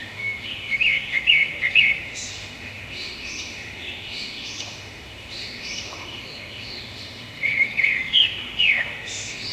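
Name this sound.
birds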